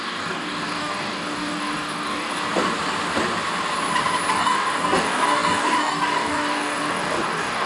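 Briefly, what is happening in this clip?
Pair of VR Sr1 electric locomotives passing at low speed: a steady hum, with wheels clicking over rail joints and points.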